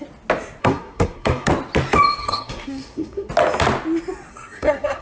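Hands slapping a wooden tabletop in a quick, uneven run of sharp thuds, several a second, pausing briefly about halfway through before more slaps.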